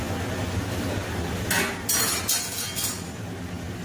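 A few knocks and clinks against a stainless-steel kitchen sink, bunched together about one and a half to two and a half seconds in, over a steady low hum.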